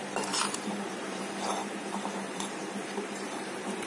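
Steel spoon stirring flour-coated cauliflower florets in a bowl, with a few light clinks and scrapes against the bowl. The loudest are grouped about half a second in, and fainter ticks follow now and then.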